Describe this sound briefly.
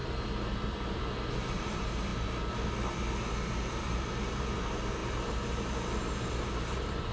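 Ryobi 6-inch bench grinder running steadily, a steady whine over a constant hum, while a corroded bolt's threads are held against the spinning wheel to clean them.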